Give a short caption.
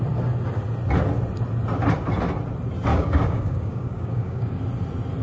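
Sany SY330H hydraulic excavator's diesel engine running steadily under load.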